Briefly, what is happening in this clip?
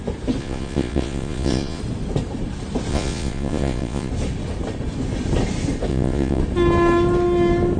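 Indian Railways express train running slowly into a station, its coach wheels clacking and knocking over rail joints and points under a steady rumble, heard close from the coach doorway.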